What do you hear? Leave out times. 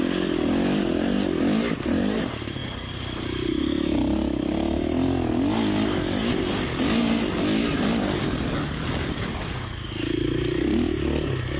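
Dirt bike engine being ridden hard, its revs rising and falling continually as the throttle is worked.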